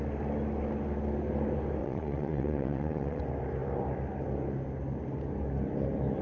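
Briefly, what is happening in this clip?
Piston engines of vintage biplanes droning overhead during a display.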